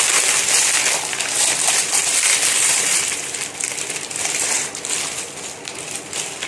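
Clear plastic wrapping crinkling and rustling as it is pulled off a small figurine by hand, loudest in the first few seconds, then fading.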